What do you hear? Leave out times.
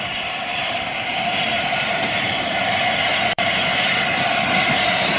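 LNER A4 Pacific steam locomotive and its coaches passing close by, a steady rushing hiss with a held tone, growing louder as the train draws past.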